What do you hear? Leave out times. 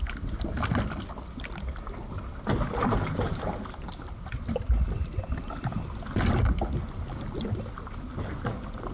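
Atlantic seawater.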